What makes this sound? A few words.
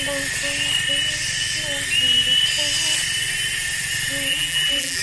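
insects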